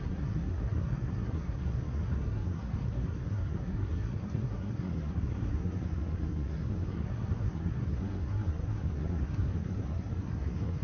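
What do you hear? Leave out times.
Steady low rumble of jet airliner noise, holding level without rising or falling.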